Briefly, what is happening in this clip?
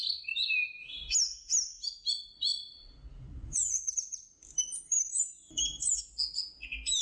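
Orange-headed thrush (anis merah) singing in the continuous 'teler' style.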